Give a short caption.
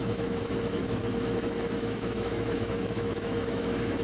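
Shielded metal arc (stick) welding with a hard-surfacing electrode: a steady, loud crackling hiss of the arc over a constant hum.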